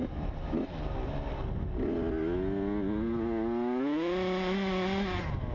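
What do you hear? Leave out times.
Dirt bike engine revving up and down as it is ridden over rough dirt, heard from a helmet-mounted camera.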